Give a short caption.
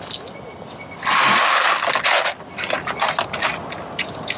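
Whole coffee beans poured from a bag into the hopper of a Cafflano Klassic hand grinder.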